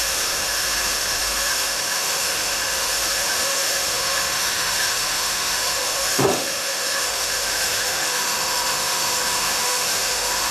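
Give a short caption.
A motor-driven polishing tool running steadily, buffing the steel parts of a Swiss Army knife.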